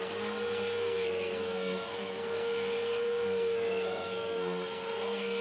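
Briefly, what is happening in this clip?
Bissell Helix upright vacuum cleaner running continuously with a steady motor whine, its suction and brush noise swelling and dipping slightly as it is pushed back and forth over a rug and carpet.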